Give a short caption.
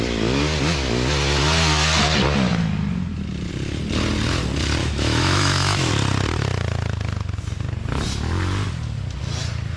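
Dirt bike engines revving up and down hard as riders pass close by one after another. The pitch rises and falls again and again.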